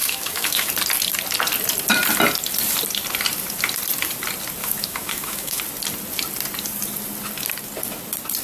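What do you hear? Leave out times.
Whole fish frying in a wok of hot oil.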